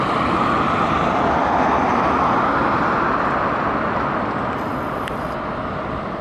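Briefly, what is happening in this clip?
Cars passing along a city street, their tyre and engine noise swelling and fading.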